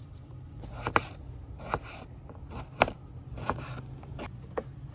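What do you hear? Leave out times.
Knife cutting tomatoes on a wooden chopping board.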